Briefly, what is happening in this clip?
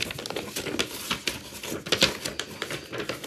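Packaging crinkling and rustling as hands rummage through a snack box, handling a printed card insert and plastic snack bags, with irregular crackles and a few sharper rustles.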